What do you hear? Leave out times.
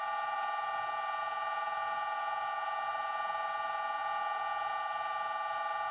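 Vintage Karger lathe headstock running at a steady speed, the rebuilt spindle turning in its scraped bronze bearings: a steady whine made of several even tones.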